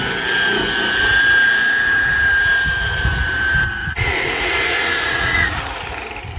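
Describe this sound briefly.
A cordless drill spins a wool polishing ball against a bare aluminum boat hull with a steady high motor whine.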